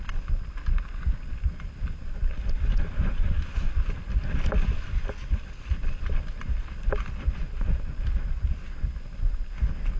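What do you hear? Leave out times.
Mountain bike riding down dirt singletrack: steady low rumble of tyres and wind buffeting on the microphone, broken by sharp clatters of the bike over rough ground.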